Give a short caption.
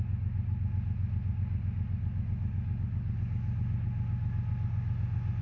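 GE TE33AC diesel locomotive's GEVO12 V12 engine working under load as it hauls a freight train up a grade, its low pulsing drone growing louder as it approaches.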